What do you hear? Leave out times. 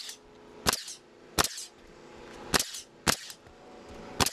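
Pneumatic coil roofing nailer firing nails through asphalt shingles.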